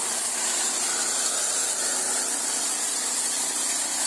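Small engine of a T16 walk-behind brush-clearing machine running steadily as the machine is pushed through undergrowth, cutting brush.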